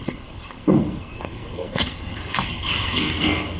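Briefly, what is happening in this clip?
Pickaxe striking hard, stony soil at a slow, steady pace.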